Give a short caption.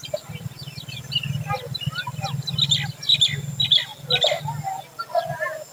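Tailorbirds chirping at the nest as a parent comes in to feed its nestlings.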